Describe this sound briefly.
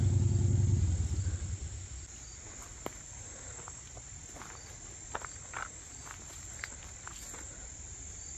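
Insects trilling steadily at a high pitch without a break.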